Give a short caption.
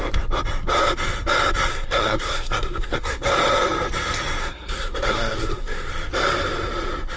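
Heavy, continuous panting breaths from a battered, exhausted man lying wounded after a fight.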